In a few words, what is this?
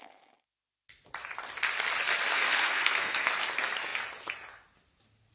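applause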